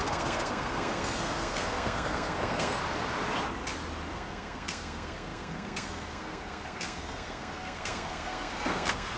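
City street ambience: steady rumble of road traffic and passing vehicles, with a sharp click about once a second.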